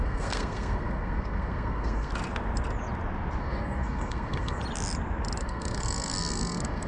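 Outdoor riverbank ambience: a low steady rumble with one sharp click about half a second in. A high, steady buzz begins about five and a half seconds in.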